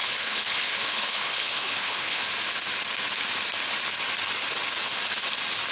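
Ground beef and diced onion sizzling steadily in a Dutch oven: a fine, even crackle with scattered small pops.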